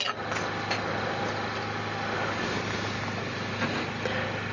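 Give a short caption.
Metal tongs clicking and charcoal briquettes clunking on the cast-iron lid of a camp Dutch oven as coals are added and arranged.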